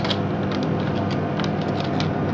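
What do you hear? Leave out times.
Scattered clicks and knocks as film is loaded on a Prevost 35mm cinema projector and threaded through its mechanism by hand.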